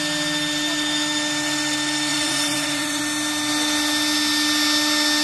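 A 3 kW HSD electric spindle on a CNC router running with a steady whine while its bit cuts Corian solid-surface sheet, over an even rushing noise from the cut.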